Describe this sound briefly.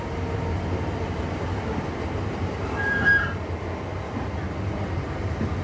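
Interior running noise of a Class 323 electric multiple unit on the move: a steady low rumble of wheels on track.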